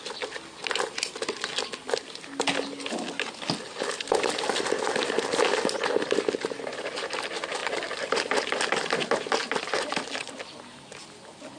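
Live freshwater shrimp being shaken out of a mesh trap into a plastic bucket: a dense run of small clicks and patters as they flick and splash in shallow water, thinning out near the end.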